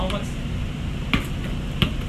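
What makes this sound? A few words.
taps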